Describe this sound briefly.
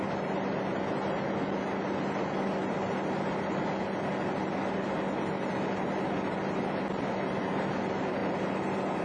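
Utility bucket truck's engine running steadily: a constant mechanical drone with a steady low hum.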